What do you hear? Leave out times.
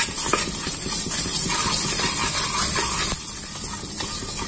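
Wooden spatula stirring whole spice seeds (cumin, fenugreek, nigella, fennel and ajwain) around a hot pan as they roast on a low flame. A steady scratchy rustle with many small clicks as the seeds skitter across the metal.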